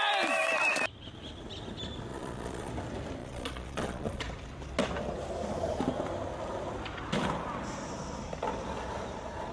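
Skateboard tricks on pavement: a few sharp clacks of the board, one much louder than the rest about four and a half seconds in, and the board sliding along a concrete ledge, over a low steady traffic rumble. It opens with a crowd cheering and shouting that cuts off about half a second in.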